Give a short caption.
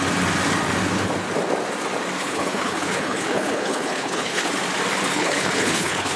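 Two Kubota rice combine harvesters driving past one after the other, their diesel engines running at a steady pitch with a low hum.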